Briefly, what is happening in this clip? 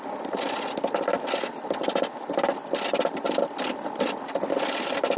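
Fine-grit sanding disc rubbed gently back and forth over a thin paper die cut, a quick, irregular run of light scratchy strokes.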